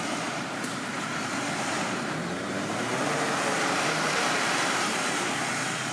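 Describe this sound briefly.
An off-road 4x4's engine revving, its pitch rising and falling repeatedly, over a rushing noise of tyres working through mud.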